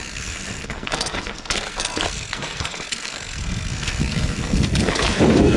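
Mountain bike riding down a dirt singletrack: tyres rolling over dirt and stones, with frequent clicks and rattles from the bike. The rolling noise and rumble grow louder from about three and a half seconds in as the speed picks up.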